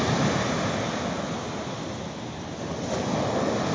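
Mediterranean surf breaking and washing up a sandy beach: a steady rush of water that swells at the start and again about three seconds in as waves come ashore.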